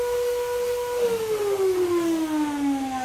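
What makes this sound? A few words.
siren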